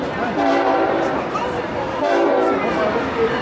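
Diesel freight locomotive's air horn sounding two blasts, a chord of several tones, the first about half a second in and the second, shorter, past halfway, over the train's steady rumble.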